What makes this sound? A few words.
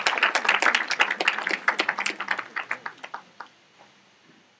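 applause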